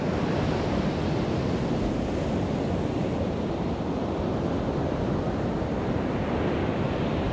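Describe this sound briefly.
Surf breaking on a sandy beach: a continuous wash of waves.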